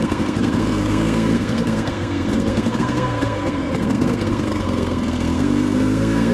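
KTM XC-W two-stroke dirt bike engine running along a trail, its pitch rising and falling with the throttle.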